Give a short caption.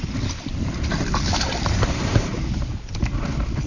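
Rumbling wind noise on the camera microphone while a hooked fish is fought from a kayak, with the fish splashing at the surface and scattered clicks.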